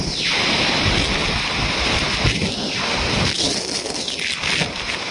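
Aagaya Gangai waterfall's falling water and spray as a loud, steady rush, with strong wind buffeting the microphone.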